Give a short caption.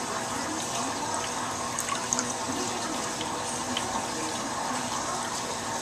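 Drinkwell pet fountain's stream of water splashing into its bowl as a cat drinks from and paws at the falling water, with a few small sharp splashes.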